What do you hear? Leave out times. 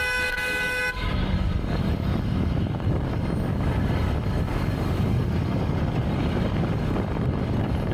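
A vehicle horn honking: one held blast.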